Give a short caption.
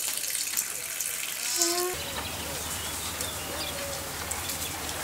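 Alpacas humming faintly: a few short hums.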